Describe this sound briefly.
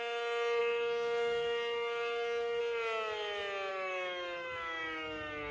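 ACA Penetrator-50 rotating tornado siren sounding the attack signal.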